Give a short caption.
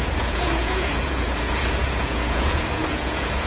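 Diesel engine of a concrete pump truck running steadily under load as it pumps concrete, a constant low hum under a wide noisy wash.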